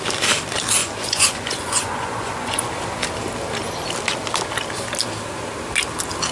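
Close-up chewing of crunchy baked cheese puffs: a run of crisp, irregular crunches, with a denser burst of crunching near the end.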